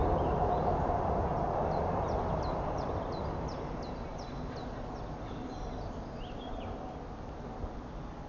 landing a380 at dus
zoom h6 msh6 mic